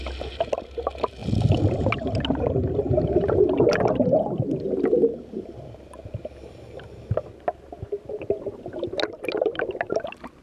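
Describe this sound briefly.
Underwater breathing of a scuba diver.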